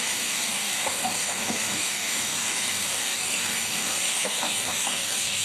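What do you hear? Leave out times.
Dona-pattal paper plate making machine running: a loud, steady hiss with faint, irregular knocks from its press heads.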